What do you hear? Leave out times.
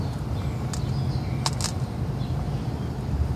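Scattered light clicks and taps, a handful spread over the time, over a steady low outdoor rumble.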